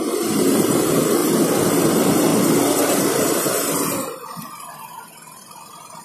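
Fendt tractor's diesel engine running steadily, then cutting off about three and a half seconds in.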